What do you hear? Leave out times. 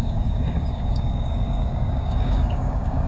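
Low, steady rumble of an approaching BNSF train, building slowly, with birds chirping over it.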